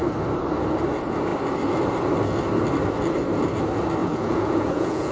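Steady road and engine noise inside the cabin of a moving car.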